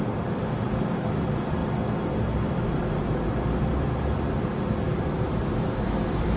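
Steady low mechanical hum and rumble of outdoor background noise, growing slightly louder near the end.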